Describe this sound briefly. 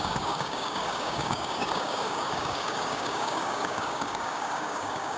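Garden-scale model train running along its track, heard from on board: a steady rushing rumble of wheels and drive with a few faint knocks along the way.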